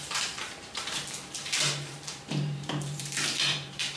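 Sheet of paper rustling and crinkling in short bursts as it is handled and gathered up on a tabletop.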